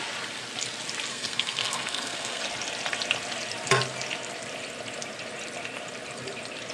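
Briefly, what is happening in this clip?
Tortillas sizzling as they fry in hot vegetable oil in a frying pan, with a few sharp clicks.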